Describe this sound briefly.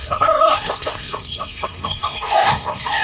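Backyard chickens clucking and calling on and off.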